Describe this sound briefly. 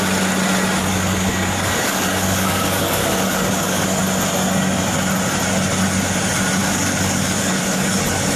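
Kubota DC-70 PLUS rice combine harvester running steadily as it cuts and threshes rice: a diesel engine hum over the rushing noise of the header and threshing machinery.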